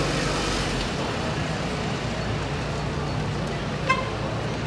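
Steady outdoor hum of a large gathered crowd and street traffic, with no clear words. One very short, high beep about four seconds in.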